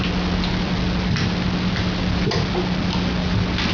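Steady electric guitar amplifier hum with a handful of light, irregular clicks and taps from handling the guitar and its gear. The loudest click comes a little past halfway.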